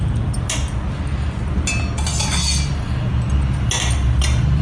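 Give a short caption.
Irregular sharp clinks of a steel spoon against a steel mixing bowl and of bangles knocking together as hands rub oil into flour.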